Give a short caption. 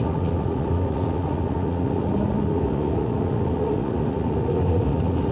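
Z2N double-deck electric multiple unit (Z 20851) standing at the platform with its on-board equipment running: a steady, loud electrical and mechanical hum.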